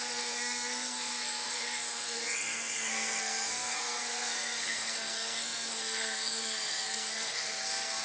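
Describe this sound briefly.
Angle grinder with a diamond multi-purpose cutting blade slicing along a foam-cored sandwich panel: a steady motor whine under continuous cutting noise.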